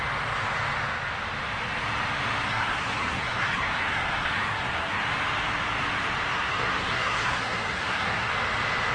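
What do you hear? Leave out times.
New Holland CR10.90 combine harvesters running at work in wheat: a steady engine drone under a dense rushing hiss from the threshing and straw-handling machinery, with a thin high whine held throughout.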